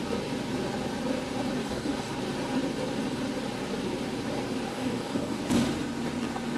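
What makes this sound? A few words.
hammer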